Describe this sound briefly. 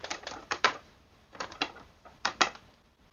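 Irregular clusters of light clicks and taps from plastic golf discs being handled and knocked against each other, in four short bursts.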